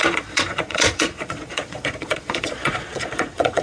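Irregular clicks and light knocks, the loudest about a second in, from a knob being fitted and turned onto a threaded stud on a wooden keyboard stand's K-brace.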